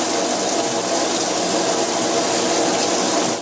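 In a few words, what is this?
running water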